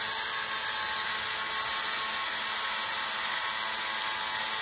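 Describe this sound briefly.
JetCat model turbine engine spun by its starter motor in the cooling cycle after shutdown, giving a steady high-pitched whine with hiss as it turns slowly to bring the exhaust temperature down.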